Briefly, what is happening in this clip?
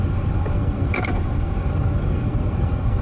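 Steady low background rumble on a small open boat.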